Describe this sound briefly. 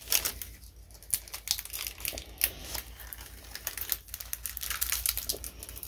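Foil Pokémon booster pack wrappers crinkling and crackling as they are handled, in irregular bursts.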